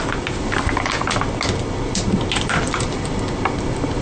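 Irregular small clicks and crinkles of food being served: a metal scoop pressing rice onto a wooden plate and a retort curry pouch being handled and opened. The clicks are thickest in the first few seconds and thin out near the end.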